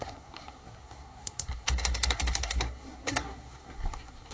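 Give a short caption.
Typing on a computer keyboard: three quick bursts of keystrokes, with scattered single key clicks in between.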